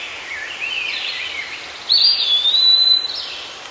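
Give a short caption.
Songbirds singing.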